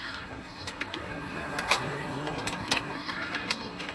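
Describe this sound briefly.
Steel wire clinking against a homemade angle-iron bending jig as it is bent into a stirrup, with several sharp metallic clicks.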